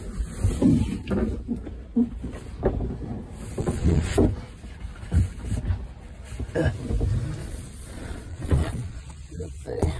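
Handling noise from a phone carried by someone on the move: irregular bumps, knocks and rustling, the loudest knock about four and a half seconds in.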